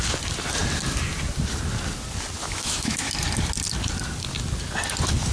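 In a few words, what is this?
carabiners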